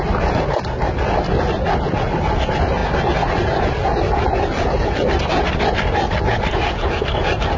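Continuous rustling and scraping with many small crackles: branches, twigs and undergrowth brushing and snapping as a pack of Saint Bernards and the person filming move through forest brush. The crackles grow denser about halfway through.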